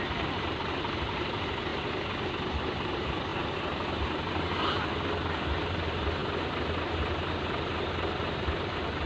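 Truck diesel engine idling: a steady, even noise with a constant low hum.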